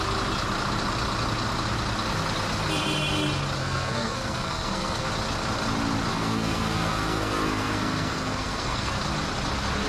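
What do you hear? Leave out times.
Large diesel truck engine running steadily, a low even rumble with no revving.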